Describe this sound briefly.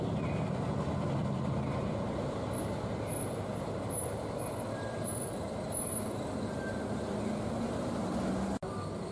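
Diesel engines of decorated medium-duty trucks moving slowly through an intersection, mixed with street traffic noise.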